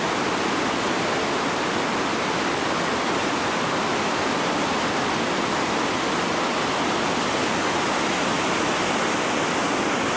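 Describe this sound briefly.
Loud, steady rush of whitewater pouring over a seven-foot river waterfall and churning through the rapids below it.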